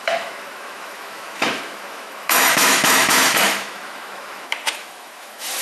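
Espresso portafilter knocked against the rubber bar of a stainless knock box to dump the spent coffee puck: two single knocks, then a quick run of several loud knocks about two and a half seconds in, followed by a couple of light clicks.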